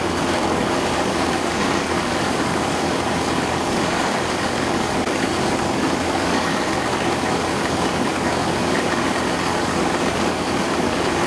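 Tractor engine idling steadily, with no change in speed.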